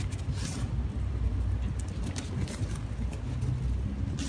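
Light rustling and scattered ticks of a ferret and a dog scampering over dry grass, with a short rustle about half a second in and another near the end, over a low rumble.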